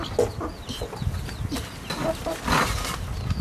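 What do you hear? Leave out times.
Domestic chickens clucking.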